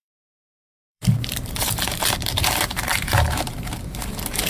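Silver foil wrapper of a Topps Series 1 baseball card pack being torn open and crinkled by hand. It is a dense crackle with many sharp clicks, starting about a second in.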